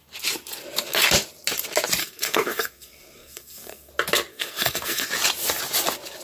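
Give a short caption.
Packaging being handled and torn open.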